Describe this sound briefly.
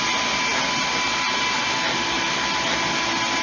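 Personal blender motor running steadily at a constant high pitch as it blitzes dry shredded coconut in its cup.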